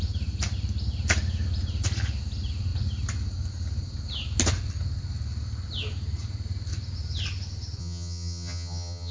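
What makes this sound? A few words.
motorcycle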